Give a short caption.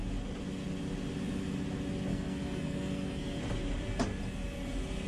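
Hidromek 140 LC excavator's diesel engine and hydraulics running steadily under work, heard from inside the cab, with a drone holding several steady tones.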